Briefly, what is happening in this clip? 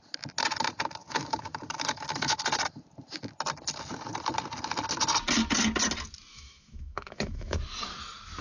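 Glove box parts in the dash of a 1990 Chevy truck scraping, rubbing and knocking as they are pulled out by hand, with irregular clicks and knocks throughout.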